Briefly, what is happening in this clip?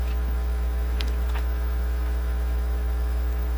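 Steady low electrical hum with evenly spaced buzzing overtones, typical of mains hum picked up in a recording setup.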